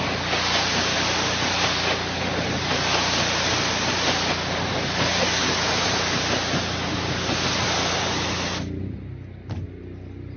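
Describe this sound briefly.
High-pressure water jet from a pressure-washer wand spraying onto solar panel glass.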